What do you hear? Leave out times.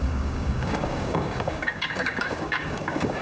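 Low steady hum.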